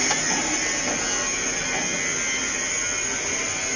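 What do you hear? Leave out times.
Metal lathe running with a steady high whine, spinning an offset tractor front-axle steering arm between chuck and tailstock centre.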